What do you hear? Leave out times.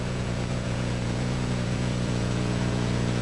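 Wheel loader's diesel engine running steadily and slowly growing louder.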